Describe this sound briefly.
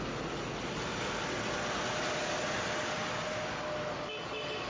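A procession of tractors driving past with their diesel engines running steadily.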